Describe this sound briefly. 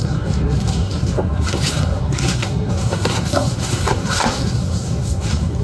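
Cardstock mini file folders being handled and folded backwards by hand: light rustling with scattered clicks and taps of stiff paper, the sharpest one late on.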